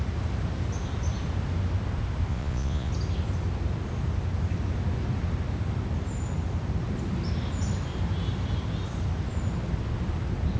At Picnic Point in north Edmonds, there's a pedestrian walkway to the beach over the tracks that run along the waterfront, but there's no at-grade vehicle crossing, so the trains don't have to slow down or even blow their whistles as they zoom past. This short, short freight train -- about a dozen cars -- can be heard blowing its horn a couple miles down the tracks at the nearest grade crossing, and then nothing -- until suddenly it bursts around the corner, wheels singing at full volume as the tracks curve sharply around the point. Just as suddenly the train has passed, and gently recedes into the distance.
21 July 2019, ~10:00